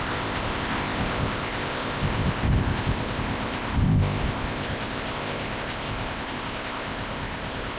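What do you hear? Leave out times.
Heavy rain pouring steadily onto surfaces, with low rumbles of thunder swelling up several times.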